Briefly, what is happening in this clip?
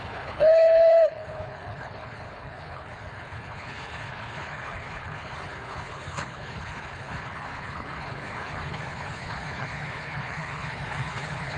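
Steam whistle of ČSD steam locomotive 434.2186: one short blast.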